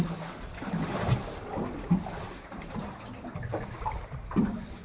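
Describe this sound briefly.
Water sloshing against a small aluminium plate boat, with irregular knocks and thumps on the hull.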